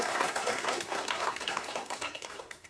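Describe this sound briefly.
Audience applauding.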